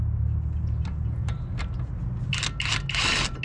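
Tightening a CV axle nut: a few sharp tool clicks, then short bursts of an impact wrench hammering near the end, over a steady low hum.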